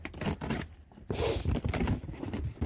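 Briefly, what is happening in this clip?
Packing tape being cut and ripped off a cardboard box and the cardboard flaps pulled open, in a series of short, irregular tearing and crinkling sounds.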